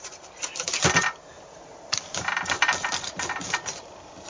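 Table knife scraping and spreading cold, hard butter onto slices of bread. There is a loud burst of scraping about a second in, then a run of short scrapes and taps against the bread and wrapper.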